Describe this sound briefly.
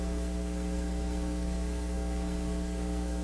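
Steady electrical mains hum: a low buzz with many evenly spaced overtones.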